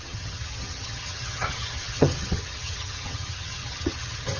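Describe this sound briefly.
Sliced green apples sizzling in a frying pan.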